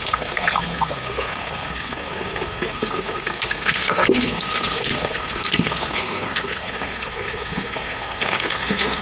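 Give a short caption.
Hot oil sizzling and spitting in a wok over a wood fire, with shallow stream water trickling.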